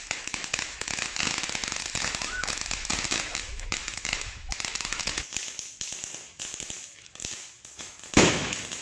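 Fireworks crackling: a dense run of rapid sharp pops that thins out a little over halfway through, with one louder bang near the end.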